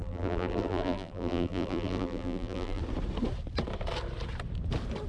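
Snowboard riding down a groomed slope: the board's edge scraping and hissing over the snow under a heavy rumble of wind buffeting the action-camera microphone, with a brief run of sharp clatters about three and a half seconds in.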